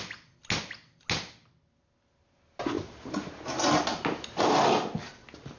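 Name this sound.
seal driver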